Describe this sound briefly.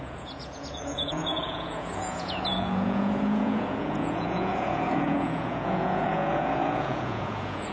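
BMW E30 3 Series slalom car's engine revving up and falling off again and again as the car accelerates and brakes between the cones.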